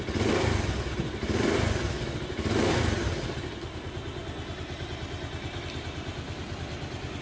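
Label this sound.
motorcycle engine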